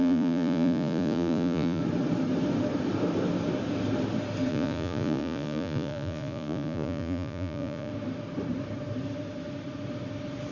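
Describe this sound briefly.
Running noise of a regional train of n-Wagen coaches hauled by a Class 185 electric locomotive, heard from aboard, with a steady humming tone throughout.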